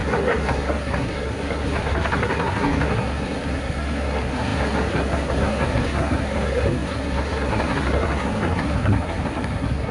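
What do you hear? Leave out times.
Komatsu PC110 excavator's diesel engine running, with a steady dense mechanical clatter over the low engine note.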